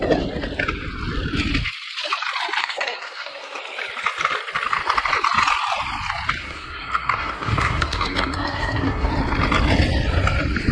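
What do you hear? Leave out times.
Giant Reign E+ e-mountain bike riding down a rough enduro trail: tyres rolling and rattling over roots and stones, with many small knocks.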